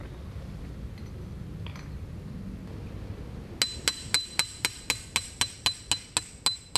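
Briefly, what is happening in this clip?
Tent pegs being hammered into forest ground.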